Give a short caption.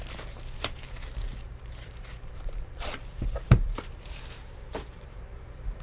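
Clear plastic shrink wrap being torn and crinkled off a sealed cardboard trading-card box, with a few sharp knocks as the box is handled on the table.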